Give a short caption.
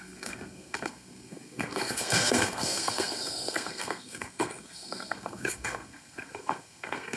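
Cardboard and plastic toy packaging crinkling and rustling as it is cut and pried open with scissors, with scattered irregular clicks and snips and a couple of quieter pauses.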